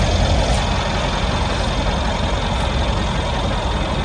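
Mercedes-Benz S63 AMG's 5.5-litre twin-turbo V8 idling with a steady low rumble.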